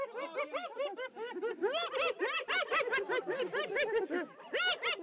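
Spotted hyenas giggling: a fast run of short, high notes that each rise and fall, several a second, loudest about one and a half seconds in and again near the end. This is the hyenas' excited giggling call while they compete for food at a feeding.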